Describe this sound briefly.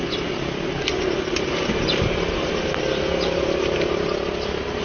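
Bypass pruning shears snipping bougainvillea shoot tips.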